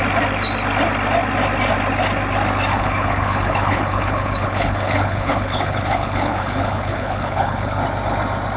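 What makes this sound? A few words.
bulldozer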